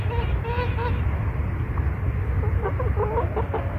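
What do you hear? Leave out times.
Chicken clucking.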